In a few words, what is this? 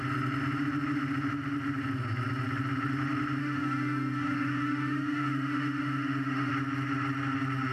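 quadcopter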